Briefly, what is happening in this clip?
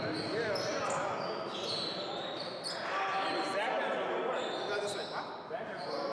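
Basketballs bouncing on a hardwood gym floor among overlapping, indistinct voices, all echoing in a large gym hall.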